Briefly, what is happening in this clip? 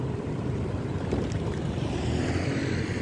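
Small motorcycle engine running steadily while riding along a city street, with wind rushing over the microphone.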